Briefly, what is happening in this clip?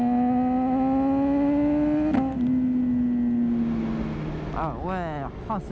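BMW S1000RR inline-four engine pulling on the road.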